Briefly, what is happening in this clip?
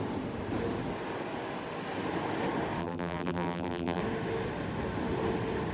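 Boeing 777-300ER jet airliner on final approach, its engines giving a steady, loud rumble and roar.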